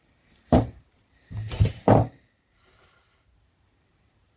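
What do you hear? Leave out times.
Round chainsaw file in its metal file guide handled on the saw chain.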